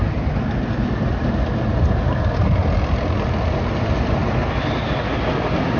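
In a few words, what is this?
roller coaster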